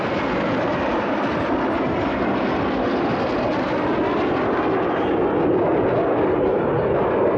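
Jet noise from a formation of Alpha Jet trainers passing overhead, their twin turbofan engines making a steady rushing sound that grows slightly louder past the middle.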